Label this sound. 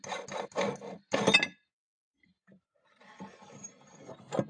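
meat grinder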